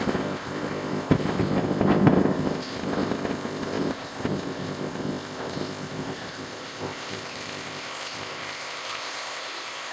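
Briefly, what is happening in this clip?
Propeller plane's engine running as the high-wing plane flies overhead.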